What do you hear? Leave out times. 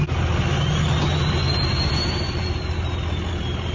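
Lifted pickup truck's engine running at low speed as the truck creeps up a ramp onto a flatbed trailer.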